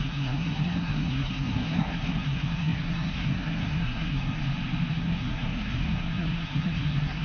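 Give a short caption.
Microlight trike's rear-mounted engine and pusher propeller running steadily in flight, with wind rushing over the microphone.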